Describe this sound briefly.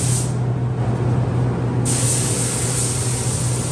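Paint booth air handling running with a steady low hum, while an air spray gun hisses in bursts as paint is sprayed.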